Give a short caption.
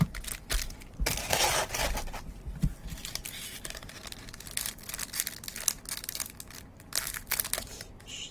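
Plastic wrap being torn off a 2023 Bowman Mega Box of trading cards and foil card packs crinkling as they are taken out and handled, in uneven bursts of rustling.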